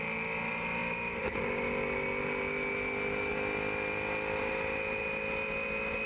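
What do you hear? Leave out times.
In-cockpit sound of a Sauber-Mercedes C11's twin-turbocharged V8 at racing speed.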